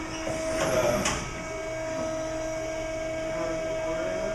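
A steady machine hum holding an even pitch, with a few brief knocks about half a second in.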